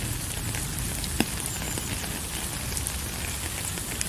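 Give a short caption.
Steady rain falling on a puddle and wet gravel: a fine, even hiss with scattered drip ticks.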